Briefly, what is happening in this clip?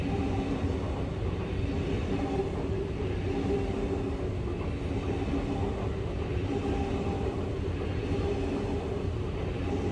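Freight train rolling past at close range.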